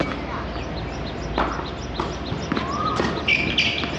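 Tennis rally on a hard court: sharp knocks of the ball off the racquet strings and the court, spaced about a second apart, with the loudest just after the start and a cluster near the end. A brief squeak comes late on, and small bird chirps run underneath.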